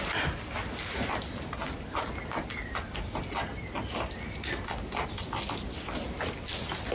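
Puppies suckling at their mother's teats, a faint, irregular run of small wet smacking and sucking clicks.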